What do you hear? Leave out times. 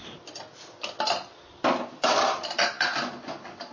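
Metal clatter and clinks as an aluminium pressure cooker is opened after cooking: the whistle weight lifted off and the lid worked free, with a steel ladle set down on the stove's metal tray.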